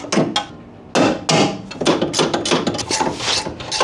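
Hand tools on metal car suspension parts: two sharp metallic knocks a little over a second in, then a string of quick, irregular clicks and taps.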